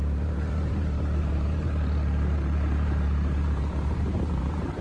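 A motor vehicle engine running steadily close by, a loud low hum that weakens near the end.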